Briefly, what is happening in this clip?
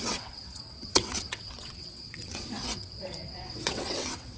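A ladle stirring a large metal pot of simmering coconut-milk dessert with tuber pieces and pandan leaves: occasional knocks against the pot and sloshing of the thick liquid.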